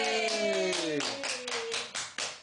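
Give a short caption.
A voice holds one long cheer that falls in pitch.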